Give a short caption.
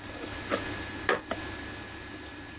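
Small sharp clicks and taps of miniature dishware being handled: tiny food pieces and fingers set down on a little ceramic plate and a glass dish, with light rubbing between.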